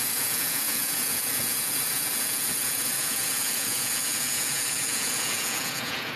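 Metal lathe running steadily, its spindle and chuck spinning while a cutting tool turns a small brass bush.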